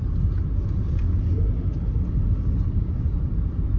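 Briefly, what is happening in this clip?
Moving car's road and engine noise: a steady low rumble.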